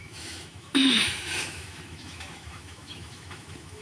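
A woman's breathing between words: a breathy intake at the start, then about a second in a sudden loud breathy exhale with a short falling voiced sound, like a sigh or a breathy laugh, then quiet breathing.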